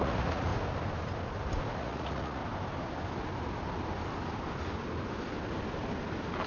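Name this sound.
rumble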